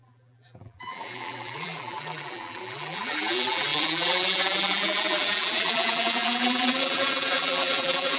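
Johnson 540-size brushed motor driving an old electric drill's metal gearbox and chuck. It starts slowly about half a second in, speeds up around two and a half seconds in, and then runs steadily at high speed, whining.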